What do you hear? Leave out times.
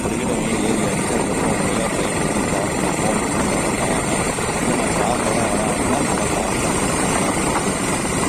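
Suzuki Gixxer 155 motorcycle ridden at about 35 km/h: its single-cylinder engine runs steadily under heavy wind rush on the microphone.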